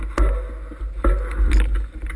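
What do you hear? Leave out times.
Mountain bike ridden over a rocky dirt trail, heard from a camera mounted on the bike: heavy wind rumble on the microphone with the rattle and clatter of the bike over stones.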